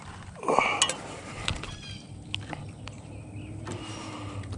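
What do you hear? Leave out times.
Rustling and irregular clicks of a largemouth bass being landed on dry bank grass and handled.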